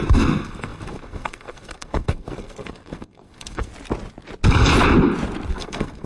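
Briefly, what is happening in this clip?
Battle gunfire from a war-film soundtrack.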